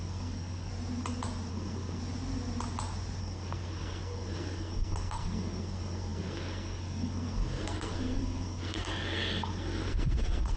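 Computer mouse button clicking several times, each click a quick press-and-release pair, over a steady low hum. A low bump about ten seconds in is the loudest sound.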